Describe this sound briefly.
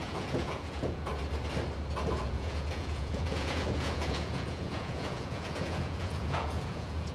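Freight train of black tank cars rolling slowly past, wheels clicking over the rail joints in an irregular clickety-clack over a steady low rumble.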